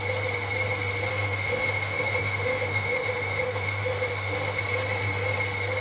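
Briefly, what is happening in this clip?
Small metalworking lathe running at a steady speed during a facing cut on a steam engine cylinder casting.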